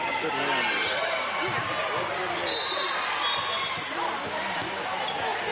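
Murmur of many overlapping voices in a gym hall, with volleyballs bouncing now and then on the hard court floor.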